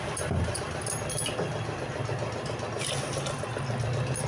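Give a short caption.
Steady low rumble of a gas stove burner heating an aluminium pressure cooker.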